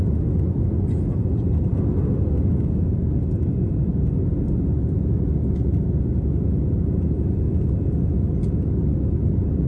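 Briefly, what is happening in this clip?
Airbus A320's jet engines at takeoff thrust, heard from inside the cabin.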